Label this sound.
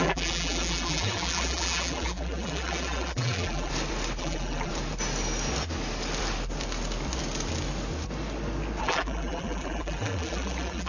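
rolling pin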